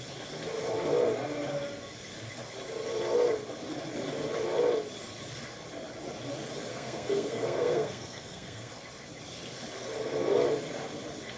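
HO-scale Thunderjet 500 slot cars racing around a track: the small electric motors whine over a steady hiss, the whine swelling and fading every couple of seconds as the cars come round and pass close by.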